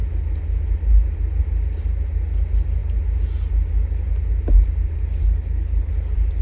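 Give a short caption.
A steady low rumble, with faint rustles and a couple of soft taps from paper strips being handled and laid down on a table.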